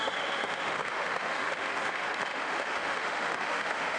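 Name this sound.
applause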